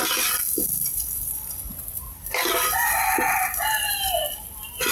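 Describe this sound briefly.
A metal spatula scrapes and clinks against a frying pan and a plate as fried tofu and mushrooms are scooped out.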